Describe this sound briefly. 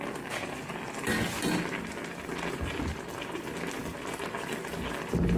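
Beef, green beans and red bell pepper simmering in sauce in a stainless steel pan, bubbling and sizzling steadily.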